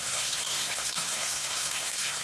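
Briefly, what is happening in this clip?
Wet ground green masala paste sizzling and crackling in hot oil with curry leaves as it goes into the pan raw, a steady frying hiss dotted with sharp pops.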